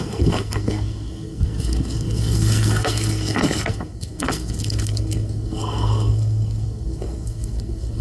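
Water being poured onto loose soil and dry leaf litter, trickling and soaking in. There are a few sharp crackles in the middle.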